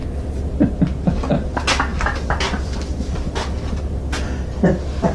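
A man chuckling in a few short bursts, then several short knocks and rustles as he moves about. A steady low hum runs underneath.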